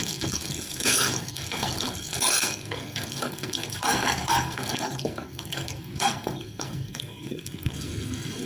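A spatula stirring and tossing fried chicken pieces through sauce in a pan, with several sharp scrapes against the pan over a light sizzle.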